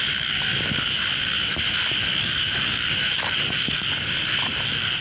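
Night chorus of crickets and frogs: a steady, high-pitched insect trill with an evenly pulsing higher tone above it, and a few faint clicks.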